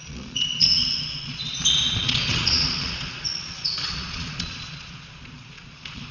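Indoor futsal play in a reverberant sports hall: sports shoes squeaking sharply on the court floor, with the thuds of the ball being kicked. The squeaks are busiest in the first half.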